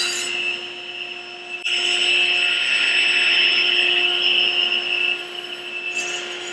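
Sliding table saw running steadily, then crosscutting a wooden leg blank to length: the sound grows louder and harsher about one and a half seconds in and eases back to the plain running hum a little over three seconds later.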